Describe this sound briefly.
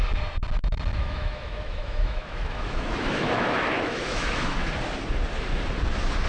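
Airliner engines running.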